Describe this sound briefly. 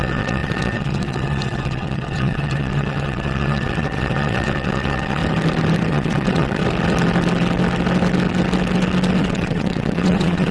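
Motorcycle engine running under way.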